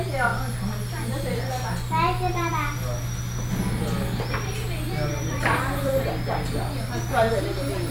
Mother and child, Dental Clinic, TV sound, Physicians and the public dialogue, Binaural recordings, Sony Pcm d50+ Soundman OKM II
Beitou District, Taipei City, Taiwan